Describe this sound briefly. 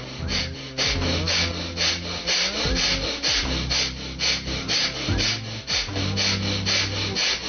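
Kapalabhati (breath of fire) breathing.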